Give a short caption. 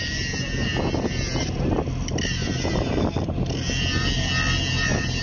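A steady engine drone from site machinery.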